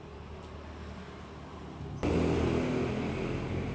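Motor vehicle engine running steadily nearby, growing louder, then much louder from about two seconds in.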